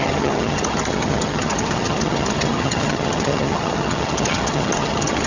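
Light, irregular clicking of typing on a laptop keyboard, over a low steady room hum.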